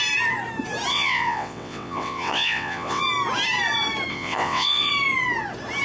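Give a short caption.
A litter of young kittens mewing all at once.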